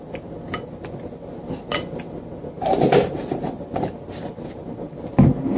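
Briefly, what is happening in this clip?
Hands handling food and tableware at a table.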